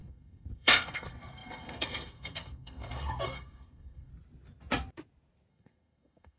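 Metal clanking and scraping of a sheet-steel stove's firebox door being swung shut and fastened, with a sharp clank about a second in, clattering after it, and a second sharp clank near five seconds.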